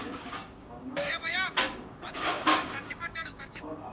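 Men's voices shouting and calling out across a cricket field, beginning with a sudden loud cry. Several high, wavering shouts follow over the next few seconds.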